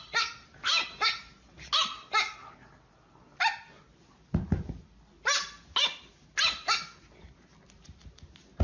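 French bulldog puppy yapping: about eleven short, high-pitched barks, mostly in quick pairs. A dull low thump comes about four and a half seconds in.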